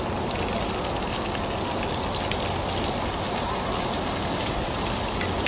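Wood fire in a fire pit crackling faintly over a steady low hiss, with a few sharper pops near the end.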